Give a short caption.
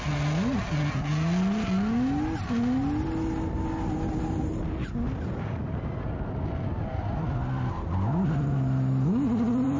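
Drift car's engine revving hard during a slide, its pitch climbing again and again and holding near the top of the revs, with tyres squealing, heard from inside the car.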